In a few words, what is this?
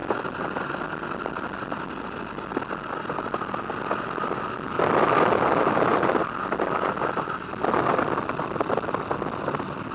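aircraft engine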